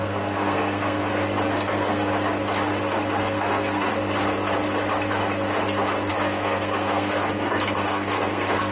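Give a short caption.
Candy front-loading washing machine's drum motor running with a steady hum as the drum turns the load in the first high-water-level rinse, with a dense, irregular clicking and rattling over it.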